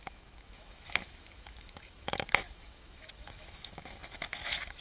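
Handling noise from a stopped, mud-covered downhill mountain bike: a few small clicks and knocks about a second and two and a half seconds in, with faint rustling between them.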